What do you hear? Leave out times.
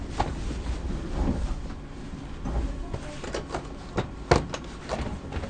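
Irregular plastic clicks and knocks of fold-down seat-back tray tables in a train carriage being opened and snapped shut, over a low steady hum.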